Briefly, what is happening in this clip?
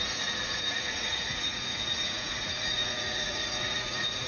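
CNC boring machine running with a steady, high-pitched whine made of several tones at once.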